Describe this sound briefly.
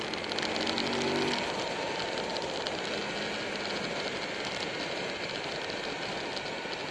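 Buell 1125R's V-twin engine running at road speed under heavy wind noise.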